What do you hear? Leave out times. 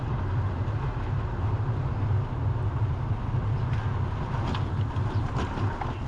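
Steady low wind rumble on an action camera's microphone during a bicycle ride, over the noise of road traffic.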